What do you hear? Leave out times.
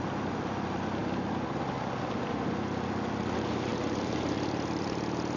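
Motorcycle engine running steadily at cruising speed through curves, with wind noise rushing over the microphone.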